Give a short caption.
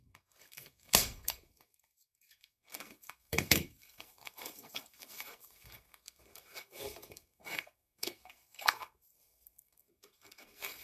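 Sheet of bitumen roofing felt being handled and cut with a utility knife: scattered rustling, scraping and crinkling.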